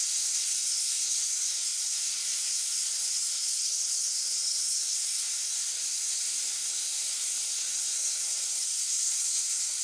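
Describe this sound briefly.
Hypertherm Powermax 45 XP plasma cutter cutting through half-inch steel plate and weld: a loud, steady hiss of the arc and air jet.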